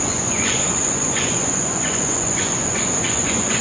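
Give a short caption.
Steady high-pitched insect drone.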